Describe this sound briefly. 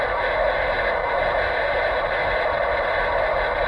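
Car driving at about 30 mph, heard from the dashcam inside the cabin.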